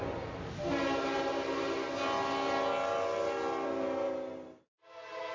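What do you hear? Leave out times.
Diesel freight locomotive's multi-chime air horn sounding two long blasts.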